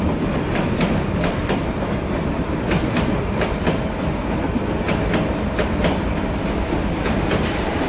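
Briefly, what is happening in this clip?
Freight train wagons rolling past at close range: a steady rumble with the clickety-clack of wheels over rail joints.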